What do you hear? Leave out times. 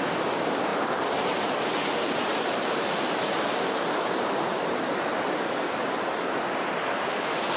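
Gulf of Mexico surf: a continuous wash of waves breaking on the beach.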